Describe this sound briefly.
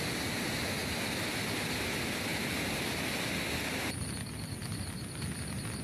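Water rushing steadily through the open spillway gates of a dam in flood release.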